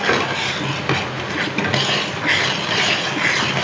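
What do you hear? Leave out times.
Wooden spatula stirring a thick, bubbling tamarind and jaggery syrup in a black metal kadai, in quick repeated strokes that scrape the pan so the mixture doesn't stick to the bottom as it thickens.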